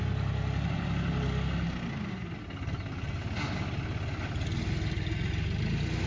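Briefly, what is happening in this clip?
John Deere tractor's diesel engine running as it drives and works a front loader, its speed rising and easing off several times with short drops in loudness.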